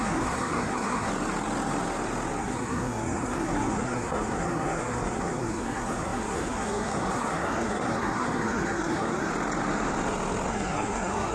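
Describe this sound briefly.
Old Sisu truck's diesel engine idling steadily.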